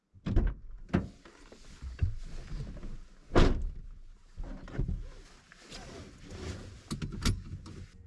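A person climbing into the driver's seat of a Suzuki Sidekick: a series of knocks and thuds from the body, seat and door, the loudest about three and a half seconds in, with rustling between them. A faint steady hum starts near the end.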